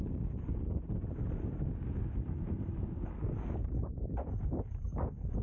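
Wind buffeting the microphone while riding an electric unicycle fast down a dirt trail, a steady low rumble. From about three and a half seconds in, a run of sharp scrapes and knocks as the tyre slides through loose dirt in a berm, throwing up dust.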